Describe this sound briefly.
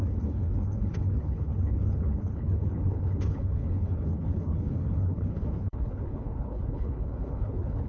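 Steady low rumble of road and engine noise inside a moving Mitsubishi car's cabin at highway speed.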